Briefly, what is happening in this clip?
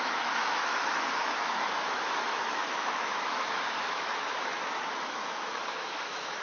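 Street traffic.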